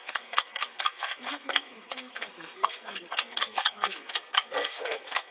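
Stir stick clicking and scraping against the sides of a small cup as tinted epoxy resin is mixed briskly, about five quick strokes a second, deliberately whipping air bubbles into the resin.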